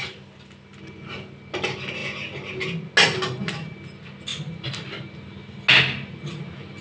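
Flat metal spatula scraping and stirring in a steel kadai of hot oil, with two sharp metal clanks of the spatula against the pan a few seconds apart, the second the louder.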